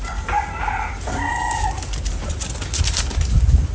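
A rooster crowing once, a call of about a second and a half starting just after the start, followed near the end by a low rumble.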